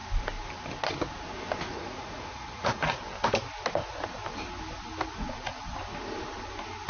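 Scattered sharp clicks and taps at an uneven pace, the loudest just after the start, over a faint steady hum.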